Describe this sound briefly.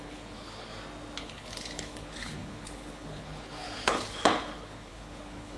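Blue plastic ice cream scoop scraping through ice cream in a plastic tub and setting scoops into glass dessert cups.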